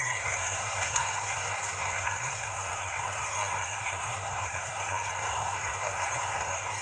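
Fast-flowing floodwater making a steady rushing wash, with a low steady hum underneath.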